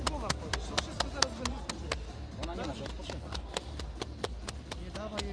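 Quick sharp slaps of hands on legs during a between-rounds leg massage, about six a second at first and more scattered after a couple of seconds, with voices talking over them.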